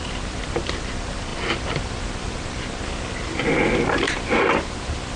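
Paper being handled and cut with scissors: faint rustles, then a louder stretch of rustling about three and a half seconds in with two sharp snips.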